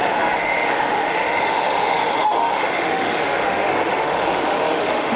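1:14 scale RC MAN semi-truck driving slowly past, a steady engine-like running noise with a faint high whine.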